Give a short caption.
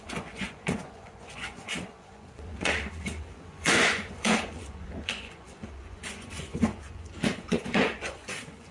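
Plastic wheel-arch liner and bumper edge being pried and pulled apart with a plastic trim tool: a scattered series of clicks and knocks as the plastic flexes and clips let go.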